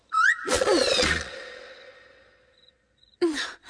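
A woman's exasperated vocal sounds: a loud, drawn-out huff about half a second in that fades away with an echo, then a short sigh with falling pitch near the end.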